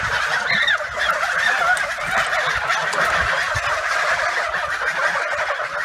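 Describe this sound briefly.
A flock of domestic geese honking, many calls overlapping into one dense, unbroken chorus.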